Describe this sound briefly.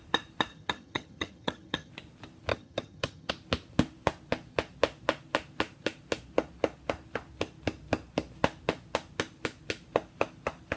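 Rapid, steady tapping of a small clear hand-held tool against a figurine.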